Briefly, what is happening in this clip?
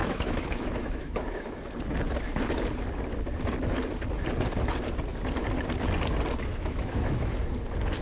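Wind buffeting the microphone of a helmet-mounted action camera on a mountain bike descending at speed, over the crunch of tyres on a dry dirt singletrack, with frequent short knocks and rattles of the bike over bumps.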